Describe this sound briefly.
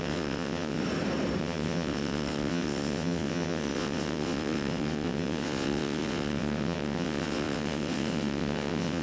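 Freight train of tank wagons rolling past at close range: steady rumble and rattle of wheels on rail, with faint high squeals from the wheels coming and going.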